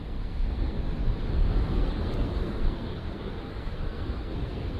午沙村, Beigan Township - Small port
Small port, Small village, Sound of the waves, Birdsong
福建省 (Fujian), Mainland - Taiwan Border, 13 October 2014